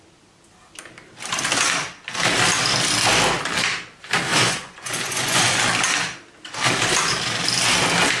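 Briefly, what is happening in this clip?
Brother LK150 mid-gauge knitting machine carriage pushed across the needle bed to knit rows of waste yarn.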